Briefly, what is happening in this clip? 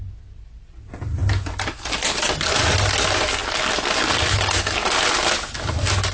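A package being unwrapped by hand: rapid crackling and rustling of its wrapping, in two spells with a short pause between.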